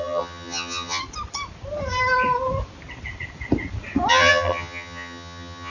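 Calico house cat meowing: a call trailing off at the start, then two more meows, one about two seconds in and one a little past four seconds that rises and falls. A quick run of sharp clicks about a second in.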